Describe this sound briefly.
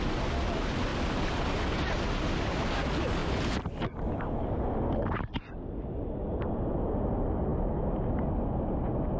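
Loud rushing river water, a steady wash of noise.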